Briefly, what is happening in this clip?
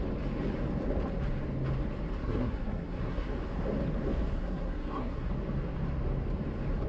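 Jeep engine running at low speed with its tyres rolling over a gravel track, heard from inside the cab as a steady low rumble.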